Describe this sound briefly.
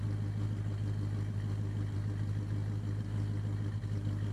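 1967 Plymouth Barracuda's 5.2 L Magnum V8 starting up through a 2.5-inch dual exhaust with turbo mufflers.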